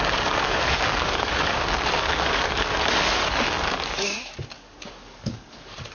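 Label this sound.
rain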